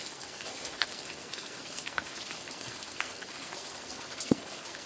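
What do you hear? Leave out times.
Steady patter like light rain.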